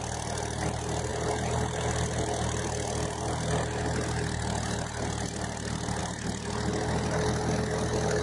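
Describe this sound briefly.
Fiat 480 tractor's three-cylinder diesel engine running steadily under load as it pulls a plough through the soil.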